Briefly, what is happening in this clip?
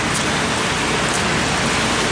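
A steady rushing hiss like running water.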